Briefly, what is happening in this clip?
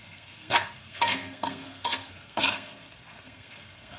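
A spatula scraping and stirring bitter gourd and corned beef in a nonstick wok.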